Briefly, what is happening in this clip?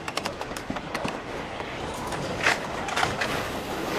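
Car assembly line noise: a steady machinery hum with scattered sharp clicks and metallic knocks.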